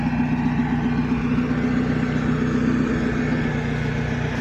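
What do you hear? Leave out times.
Off-road vehicle's engine idling steadily.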